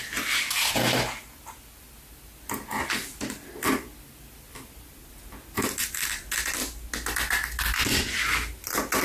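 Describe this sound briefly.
Rustling, crinkling and snipping as a diamond painting canvas and its paper edge strips are handled and cut with scissors, in irregular bursts.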